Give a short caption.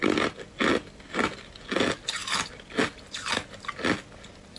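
Hard clear ice cubes bitten and crunched between the teeth.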